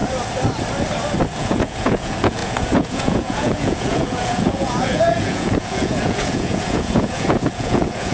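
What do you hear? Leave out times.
A large boat's engine running steadily, with indistinct voices calling over it.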